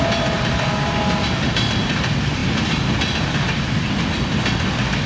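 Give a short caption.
Freight train of railroad tank cars rolling past: a steady, loud rumble of steel wheels on rail with clickety-clack over the rail joints.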